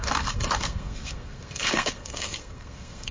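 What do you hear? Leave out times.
Steel shovel scraping through wet mud mix and dumping it into a galvanized metal bucket.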